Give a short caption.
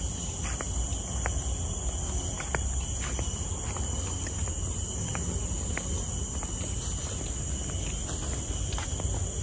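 Steady insect chorus in a tropical forest: several unbroken high-pitched drones at different pitches, over a low rumble and faint scattered ticks.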